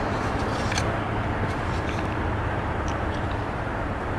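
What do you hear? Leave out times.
Steady low rumble and hiss of outdoor background noise, with a few light clicks and taps from items being handled at the open car boot.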